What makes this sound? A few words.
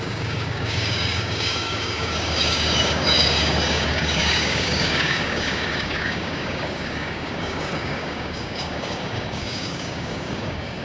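train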